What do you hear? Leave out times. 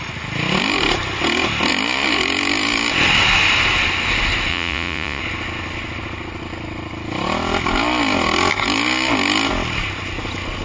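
A 450-class four-stroke single-cylinder sport quad engine revving hard on a motocross track, its pitch climbing and dropping over and over as the throttle opens and closes through the jumps.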